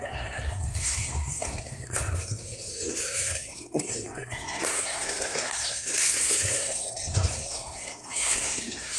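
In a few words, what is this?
leaves rustling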